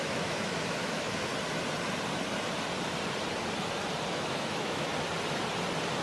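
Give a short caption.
Waterfall rushing steadily as its water slides down a tall rock face.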